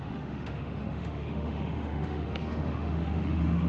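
A low, steady engine hum that grows louder about three seconds in, with a few faint clicks of metal being handled.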